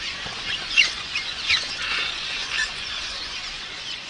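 Cliff swallows calling at their mud-nest colony: a soft, steady twittering chatter with a few short, sharp chirps, fading near the end.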